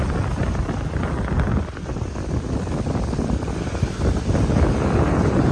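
Small sea waves breaking and washing up a pebble beach, with wind buffeting the microphone. The wash grows louder about four and a half seconds in.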